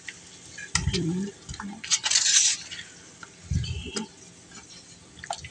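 Spatula stirring cheese slices into a thick milk-and-butter sauce in a metal pot, with a few sharp clicks against the pot and a short scrape about two seconds in.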